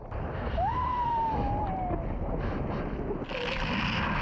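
Pool water splashing and sloshing against a waterproof camera held at the surface, growing into a louder, brighter rush of water about three and a half seconds in as the camera goes into the water. A child's short high voice glides up and down about a second in.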